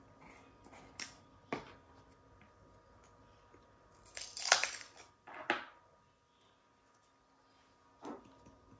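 Small plastic acrylic powder jar being opened by hand: a few light clicks as the screw lid is twisted, then a short crackling scrape about halfway through, the loudest sound, as the lid and inner sealer come away, followed by a few soft taps of handling.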